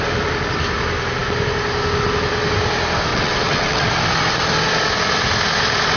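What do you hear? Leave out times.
Iseki 467 tractor's diesel engine running as it is driven onto a truck.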